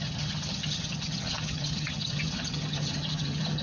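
Whole fish frying in hot oil in a wok, sizzling steadily with scattered small pops.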